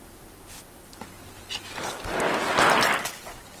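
A soft-sided cooler packed with ice and water being lifted off its side and set upright on concrete: a rustling, shifting noise lasting about a second, starting about two seconds in.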